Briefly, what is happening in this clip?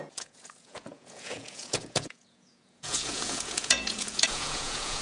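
Close-miked food sounds in short, separate bursts with near-quiet gaps.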